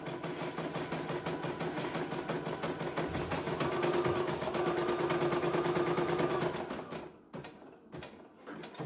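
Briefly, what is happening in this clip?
CNY E900 portable embroidery machine stitching at speed: a rapid, even needle rhythm over a steady motor hum, with a few louder knocks.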